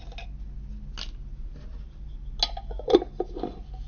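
A glass jar of folded paper slips being handled: faint paper rustle, then a few sharp clinks of glass and the jar's metal screw lid, the loudest about two and a half seconds in.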